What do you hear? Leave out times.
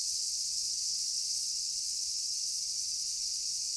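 Dense, steady chorus of insects, a continuous high-pitched shrill that does not let up, over a faint low rumble.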